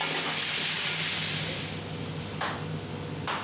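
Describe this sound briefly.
Wok stir-frying over a high gas flame: a metal ladle scraping and clanking against the wok while garlic, chilies and deep-fried lobster pieces sizzle.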